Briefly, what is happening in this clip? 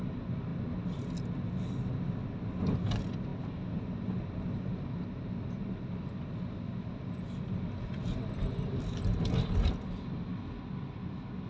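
Steady low road and engine rumble heard inside a moving car's cabin.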